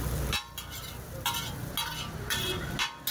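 Steady frying sizzle on a hot flat iron griddle that cuts off abruptly under half a second in; then a metal spatula clinks and scrapes against the griddle about five times, roughly one sharp ringing strike every half second.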